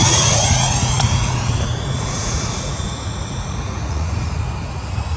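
Electric ducted fan of a Freewing MiG-21 radio-controlled jet whining as the model flies past low and fast. The whine is loudest at the start, drops in pitch as it passes, then fades as the model moves off.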